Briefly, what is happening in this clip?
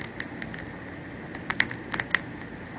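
Pet mouse nibbling a crunchy puffed treat.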